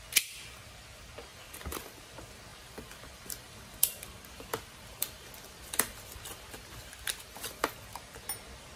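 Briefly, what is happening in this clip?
A cardboard box being handled and cut open with a small knife: scattered taps, scrapes and clicks.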